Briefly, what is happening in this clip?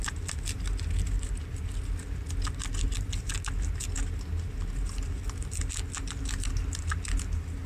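Guinea pigs biting and chewing crisp romaine lettuce up close.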